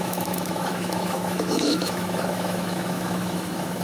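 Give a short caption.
Ragdoll mother cat purring steadily while her newborn kittens nurse.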